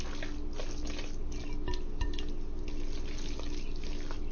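Silicone spatula stirring a thick, creamy shredded-chicken mixture in a glass bowl: irregular wet squishing and scraping strokes, over a steady low hum.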